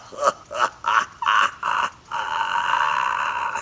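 A man's non-word vocal noises: about six short sounds, each rising quickly, roughly three a second, then one drawn-out sound of about a second and a half that cuts off sharply near the end.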